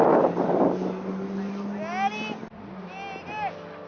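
Wind buffeting the microphone at first, then children's voices calling out over a steady low hum; the sound changes abruptly at a cut near the end.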